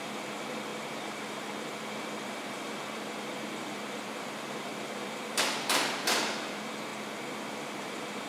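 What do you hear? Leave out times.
Steady hum of room air conditioning with a constant low tone.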